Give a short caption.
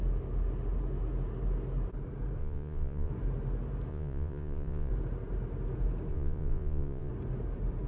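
Car driving on a road: a steady low rumble of engine and tyre noise.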